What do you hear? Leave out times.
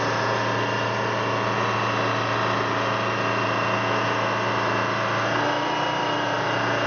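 Diesel engine of an old crawler hydraulic excavator running steadily under light working load as the machine swings and moves its boom, with a steady high whine over the engine drone.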